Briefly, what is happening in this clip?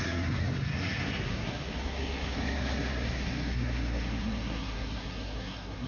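Road traffic: cars and vans driving over the level crossing on a wet, slushy road. Engine rumble and tyre noise swell and fade as each vehicle passes.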